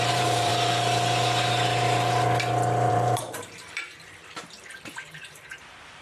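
Cylinder honing machine running with its stones stroking in the cast-iron bore of a Willys L134 block, honing oil flowing: a steady hum with a held tone that cuts off suddenly about three seconds in. Scattered drips and light clicks follow as the hone comes out of the bore.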